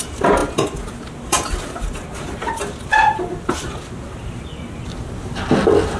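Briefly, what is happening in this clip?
Flat-blade screwdriver prying and scraping at the tabs holding the grille on a pressed-steel Tonka toy truck cab: irregular metal clicks, scrapes and short clinks.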